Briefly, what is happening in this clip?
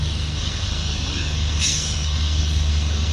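Passenger train coach running along the track, heard through an open window: a steady low rumble of wheels on rail.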